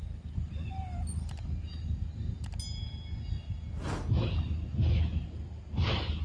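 Macaque biting and chewing a ripe mango close up: a run of munching sounds a little more than once a second, starting about halfway through. Before that, faint bird chirps.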